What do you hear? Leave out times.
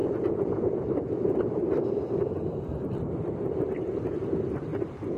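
Wind buffeting a camera's built-in microphone at the seashore.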